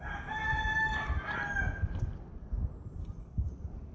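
A rooster crowing once, a single call of about two seconds that drops slightly in pitch toward its end. Soft low thumps sound under it.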